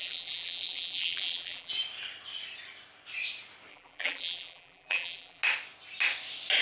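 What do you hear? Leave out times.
Eggs tapped and cracked against the rim of a glass bowl and their shells pulled apart.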